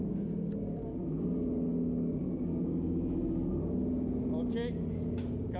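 Ship's machinery running, a loud steady low drone with a few steady tones in it, heard below decks; a short voice sounds near the end.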